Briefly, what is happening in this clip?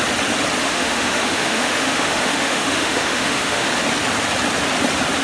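Steady rushing of a small cascade of water spilling over rock ledges.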